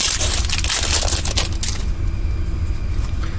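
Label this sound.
card pack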